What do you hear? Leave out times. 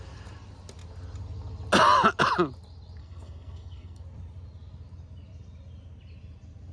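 Low, steady rumble of a pickup truck's engine running slowly.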